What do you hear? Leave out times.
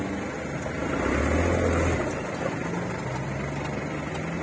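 Off-road 4x4's engine running under load, heard from inside the cab, repeatedly revving up and easing off as it drives a rough dirt track. A few thumps come from the vehicle jolting over bumps.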